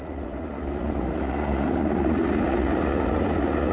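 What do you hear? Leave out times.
Mi-24 attack helicopter flying low past.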